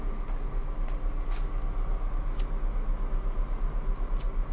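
Wind buffeting the microphone: a loud, gusting low rumble, with a faint steady hum underneath and three light clicks.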